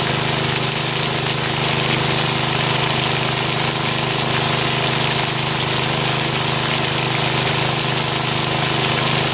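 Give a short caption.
Small engine-driven water pump running steadily at a constant speed, with the rush of its discharge jet gushing out of the hose and splashing onto the grass.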